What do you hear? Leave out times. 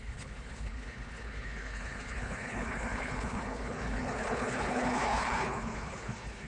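A freight train of empty autorack cars rolling past, with a road vehicle passing close by.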